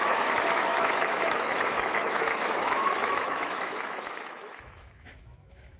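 A crowd clapping and cheering, fading out over about two seconds around the middle, leaving faint outdoor quiet.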